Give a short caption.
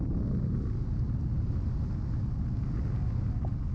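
Steady, loud wind buffeting the camera's microphone as a tandem paraglider flies through the air, a dense low rumble.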